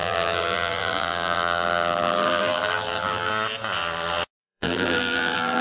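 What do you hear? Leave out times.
Racing motorcycle engines at speed as bikes pass one after another, their pitch rising and falling as they come and go through the corner.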